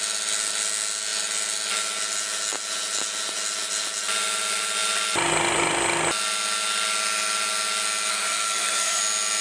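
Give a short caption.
Bench belt sander of a Kentaro 6-inch grinder-sander running, with a small wooden block pressed against the sanding belt: a steady motor hum under a loud sanding hiss.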